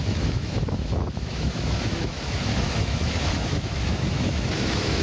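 Typhoon floodwater rushing and churning over an embankment edge, a steady roar, with gusty wind buffeting the microphone in a deep rumble.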